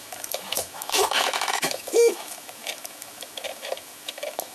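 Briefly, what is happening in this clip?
Close handling noises of a knife blade working at a plastic GoPro adhesive mount and the red backing liner of its 3M VHB tape: scattered small clicks and scrapes.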